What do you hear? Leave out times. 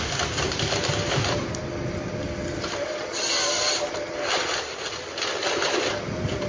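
Tracked forestry harvester processing a stem: its engine and hydraulics hold a steady drone with continuous clattering as the head strips the branches, broken by about five short, sharp bursts as the head's saw cuts through the log.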